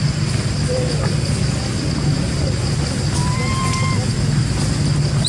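Outdoor woodland ambience: a steady high insect drone over a steady low rumble. A short flat whistled tone comes about three and a half seconds in, and a quick bird chirp near the end.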